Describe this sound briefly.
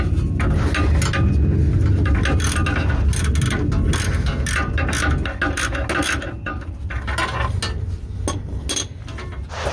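Hand ratchet wrench clicking in quick runs as transmission-to-engine bolts are run in and snugged up.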